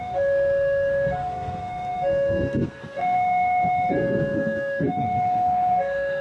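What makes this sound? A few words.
level crossing alarm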